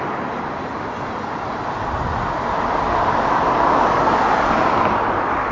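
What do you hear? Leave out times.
Road traffic: several vehicles pass close by in turn, each one's tyre and engine noise swelling and fading.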